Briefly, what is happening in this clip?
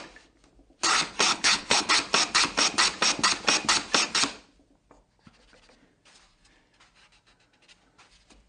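A bandsaw runs and its blade cuts through a board with a steady loud whir.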